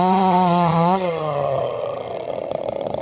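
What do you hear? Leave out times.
Jonsered 2149 two-stroke chainsaw, built as a 50cc-class racing saw, at full throttle cutting cookies off a log with a steady high engine note through each cut. Between cuts it drops off and is blipped back up in quick revs.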